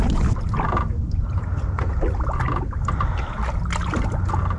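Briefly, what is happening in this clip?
Water lapping and wind around a small boat on open water.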